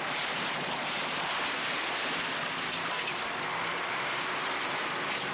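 Demolition of a wrecked brick building by heavy machinery: a continuous rush and crash of falling masonry and timber, with a machine's engine running underneath.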